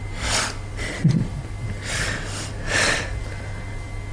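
Two men laughing softly through the nose: a few short, breathy puffs of breath. There is one brief low chuckle about a second in.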